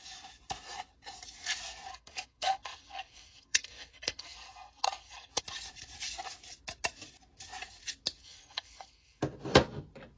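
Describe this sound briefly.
Hard plastic Mr. Potato Head parts being handled and fitted into the hollow plastic potato body: scattered small clicks and scrapes.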